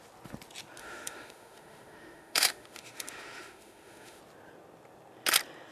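Two shutter releases of a Canon 5D Mark III DSLR, each a single sharp click, about three seconds apart.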